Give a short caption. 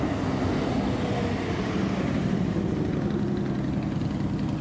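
Lowered, modified cars with loud aftermarket exhausts driving slowly past one after another, their engines rumbling.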